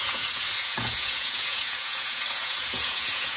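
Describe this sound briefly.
Ribeye steaks sizzling steadily in hot butter in a frying pan while a spoon bastes them with the butter, with a few soft knocks of the spoon against the pan.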